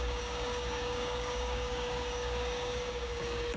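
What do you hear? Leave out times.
A steady background hum with a constant mid-pitched tone runs throughout. Over it come a few small clicks from handling the plastic hinge end cap and coil spring of a BMW E46 centre-console armrest.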